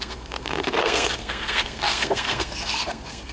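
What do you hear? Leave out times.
Pages of a large hardcover book being turned by hand, the paper rustling in several short bursts.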